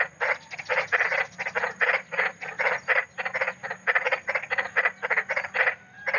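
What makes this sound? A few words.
frog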